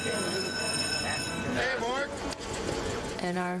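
Overlapping chatter of many voices under a held, chime-like ringing tone that stops about one and a half seconds in. A single voice starts talking near the end.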